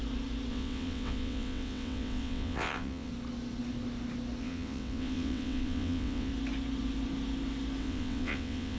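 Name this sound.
screwdriver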